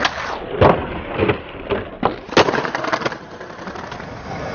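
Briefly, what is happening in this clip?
Skateboard wheels rolling on concrete, broken by sharp clacks and bangs of the board striking.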